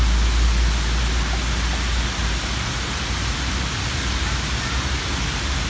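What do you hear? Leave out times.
Water fountain jets spraying into a shallow pool, a steady hiss.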